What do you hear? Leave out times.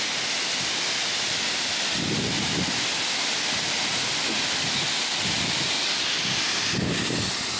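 Waterfall rushing steadily into a pool: loud, even noise of falling water. A few brief low thumps break through.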